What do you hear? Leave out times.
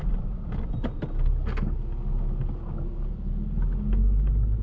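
Car driving slowly on a gravel road, heard from inside the cabin.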